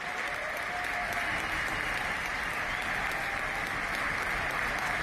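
Arena crowd applauding, swelling up in the first second and then holding steady.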